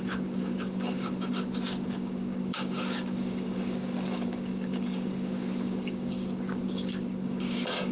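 Cutlery tapping and scraping on dinner plates, with one sharp clink about two and a half seconds in, over a steady low hum.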